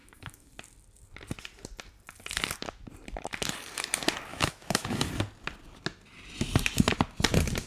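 Plastic film lid being peeled off a rigid plastic tray of sliced cheese, crinkling and tearing. The crackling starts about one and a half seconds in and is loudest near the end.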